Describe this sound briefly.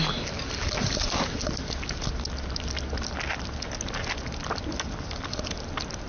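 Several kittens eating from a plate.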